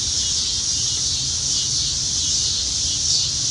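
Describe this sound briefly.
Dense, high-pitched chorus of insects singing steadily in the woods.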